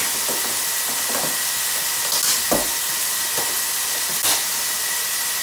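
Kitchen clatter: three sharp knocks of things being set down or handled on the bench, the loudest about two and a half seconds in, over a steady low hiss of chicken pieces frying in a wok.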